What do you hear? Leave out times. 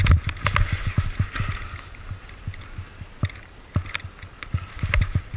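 Skis sliding and turning through deep fresh powder snow.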